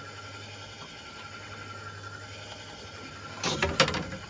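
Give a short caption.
Fishing reel being wound in, a faint steady mechanical hum.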